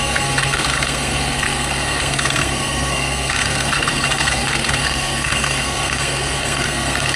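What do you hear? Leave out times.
Conner CP30174E 170MB hard drive spinning with a steady whine over a low hum, its heads seeking in irregular bursts of rapid clicking as Windows 95 boots from it. The spindle bearings are in good health.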